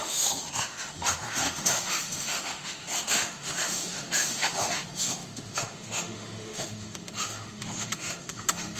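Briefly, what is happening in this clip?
Two American bully dogs panting, with many short, irregular knocks and scrapes.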